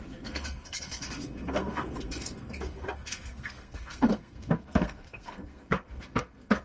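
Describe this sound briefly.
A screwdriver turning screws into the metal gear housing of a Hilti TE 7-C rotary hammer: a run of small ticks and scrapes.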